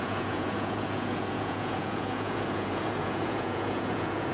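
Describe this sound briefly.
1972 Deutz D 130 06 tractor's air-cooled six-cylinder diesel engine running steadily under load, powering a FOX 2310 forage harvester chopping straw. The engine note and the harvester's noise stay level and unbroken throughout.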